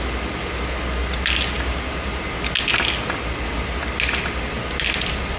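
Small wire cutters snipping the copper conductors of a Cat 5e UTP cable: several short, sharp snips, about a second apart, as the wire ends are trimmed even to about a centimetre.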